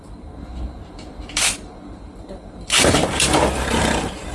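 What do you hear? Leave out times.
A Beyblade spinning top launched into a clear plastic stadium: a single click.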